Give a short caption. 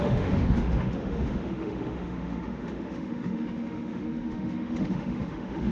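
Suzuki Jimny's 1.5-litre four-cylinder petrol engine pulling along a rough dirt track, heard inside the cabin, its revs rising and falling with the terrain.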